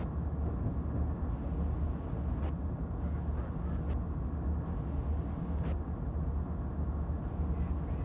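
Diesel locomotive engine sound running steadily, a deep rumble, with a few sharp clicks.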